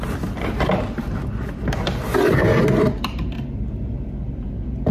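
Cardboard box and packaging being handled while an egg incubator is unpacked: rustling and scraping with a few sharp knocks, the loudest a rustle of most of a second just before the middle.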